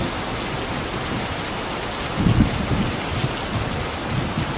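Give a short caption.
Steady rain with a thunderstorm: an even hiss of rain throughout.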